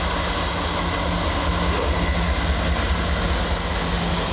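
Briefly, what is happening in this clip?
Canadian National diesel-hauled freight train approaching and passing.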